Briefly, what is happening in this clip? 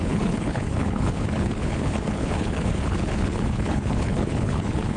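DJI Phantom 2 quadcopter's electric motors and propellers running steadily, recorded by the GoPro Hero3 carried on the drone, with wind across the microphone.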